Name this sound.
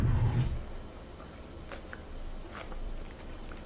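thump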